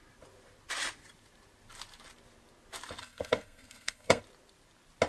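Plastic cling film rustling and crinkling, with a few sharp clicks and taps as butter biscuits are pressed into a film-lined loaf tin. A brief rustle comes about half a second in, and a cluster of clicks from about three seconds on, the last single clicks near the end.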